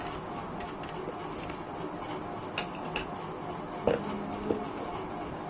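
Light knocks and scrapes of cardboard shoebox lids being lifted and set back down, the loudest about three and a half seconds in, over a steady room background.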